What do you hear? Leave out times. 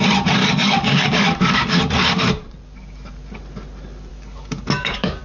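Hacksaw cutting through metal plates clamped in a bench vise.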